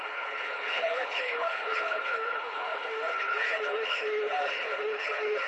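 Single-sideband voice received over the RS-44 amateur satellite and heard from the receiver's speaker: a distant station's speech, thin and band-limited, under constant hiss with faint steady tones beneath it.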